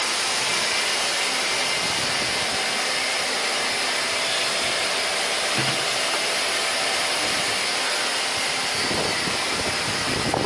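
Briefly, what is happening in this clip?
Steady, dense whirring of CNC lathes and machining centres running together.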